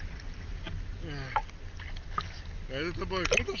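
Sea water lapping and splashing against a camera held at the surface, with scattered sharp splashes. A voice speaks briefly about a second in and again near the end.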